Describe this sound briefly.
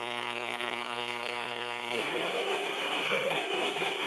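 Static and hiss on an AM radio tuned to 1260 kHz, a weak long-distance medium-wave signal buried in the noise.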